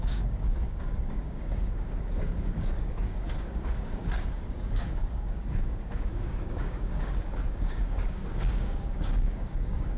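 Loaded container freight train's BLC flat wagons rolling past close by: a loud, steady rumble with irregular clicks of wheels going over rail joints.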